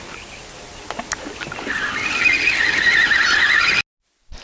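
Braided line whirring off a spinning reel's spool as a heavy spomb is cast out, a fluttering whir lasting about two seconds, with a few sharp clicks before it. It cuts off suddenly near the end.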